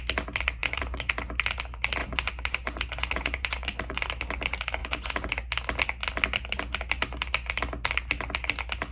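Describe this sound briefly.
Steady fast typing on an ilovbee B87 tenkeyless mechanical keyboard, stock and leaf-spring mounted, with its stock switches, stabilizers and double-shot keycaps: a dense stream of key clacks with a few brief pauses.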